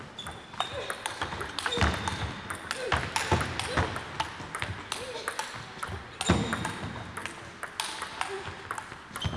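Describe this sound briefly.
Table tennis ball clicking off bats and the table in quick runs of hits, in two rallies.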